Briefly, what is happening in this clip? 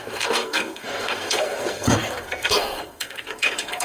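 Irregular light clicks, knocks and rustling from hands handling a PC case and feeding the front-panel audio cable through it.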